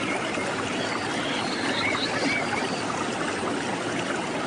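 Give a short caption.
Shallow rocky river flowing over and between boulders: a steady, continuous rushing and babbling of water.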